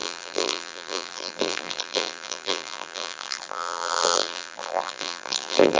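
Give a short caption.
A person chewing and crunching multigrain cereal candy bars.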